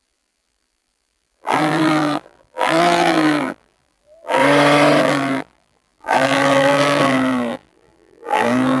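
Moose calling five times: pitched calls of about half a second to a second and a half each, separated by silent gaps, each starting and stopping abruptly.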